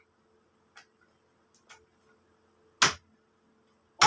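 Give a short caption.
Metal poles and fittings of a telescopic clothes rack clicking and knocking now and then as it is put together.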